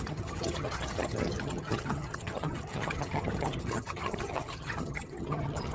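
A hand squishing and turning raw chicken pieces in a wet spice-paste marinade in a bowl: an irregular run of small wet squelches and clicks.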